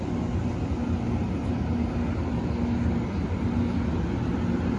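Steady low rumble of city street ambience with a faint hum, with no single sound standing out.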